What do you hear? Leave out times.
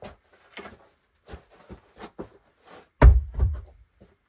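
Footsteps scuffing and crunching on a dry dirt and grit floor.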